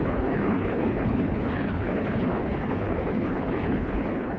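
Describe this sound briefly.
Massed artillery barrage: a dense, continuous rumble of gunfire and shell bursts.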